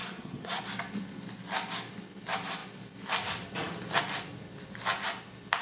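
Kitchen knife finely chopping green onions on a plastic cutting board: faint, regular taps, roughly one or two a second.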